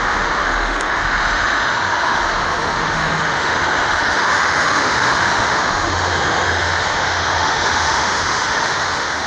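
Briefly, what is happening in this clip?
Steady rushing noise of strong wind.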